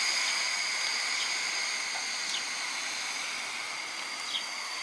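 Steady hiss of steam from a small coal-fired model locomotive's vertical boiler, with a faint steady whine over it and a couple of light clicks.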